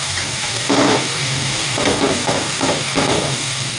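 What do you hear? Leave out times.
Sliced onions sizzling in hot oil in a non-stick frying pan as they are fried golden. A slotted spatula scrapes and knocks against the pan now and then while the fried onions are scooped out.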